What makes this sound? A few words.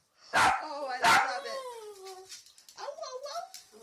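dog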